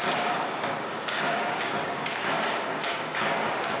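Crowd noise in a sports hall with repeated sharp thuds, about two to three a second, unevenly spaced.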